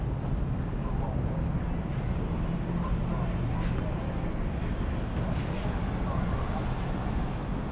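Steady low background rumble, with faint voices now and then.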